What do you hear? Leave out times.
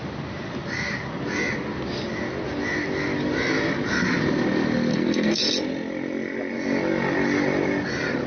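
Birds cawing repeatedly, short crow-like calls that keep coming.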